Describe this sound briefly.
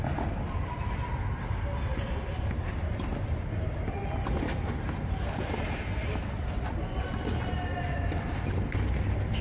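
Tennis rally on a clay court.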